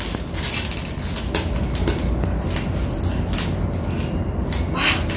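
Clear plastic sleeve of an album box crinkling as it is slid off and crumpled by hand: an irregular run of small crackles and rustles, a little louder about four and a half seconds in.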